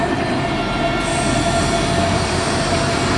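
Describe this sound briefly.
Tram running past and pulling away, its traction motors giving a few faint steady whining tones over the rumble of steel wheels on rail.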